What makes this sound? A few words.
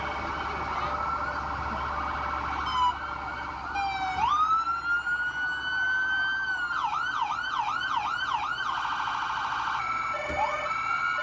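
siren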